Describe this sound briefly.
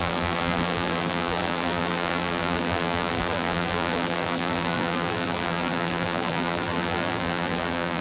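Creek water flowing over rocks in shallow, foamy riffles: a steady, even rush.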